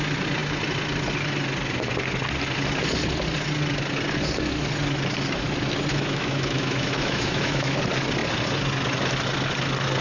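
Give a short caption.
Nissan Navara 4x4 crawling slowly over a rocky track, its engine running steadily at low revs. Loose rocks crunch and knock under the tyres as it comes up close.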